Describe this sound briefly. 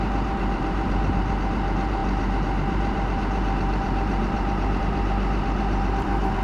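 Diesel engine idling steadily.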